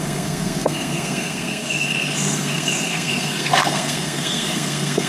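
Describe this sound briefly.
A songbird repeating a short chirping phrase, over a faint steady low hum. A few sharp clicks and taps from handling the rod and reel.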